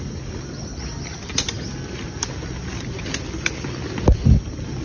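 Jungle ambience: a steady high insect drone, with a handful of sharp clicks through the middle and a louder low thump about three-quarters of the way in, followed by a softer one.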